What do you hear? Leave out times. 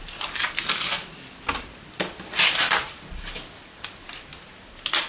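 Scattered clicks and short rattles of a folding plastic corner shelf and its metal wire legs being handled and unfolded.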